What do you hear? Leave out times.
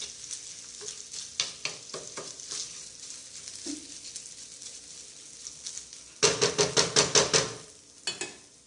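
Wooden spoon stirring and scraping rice as it toasts in hot oil in a frying pan, over a steady light sizzle.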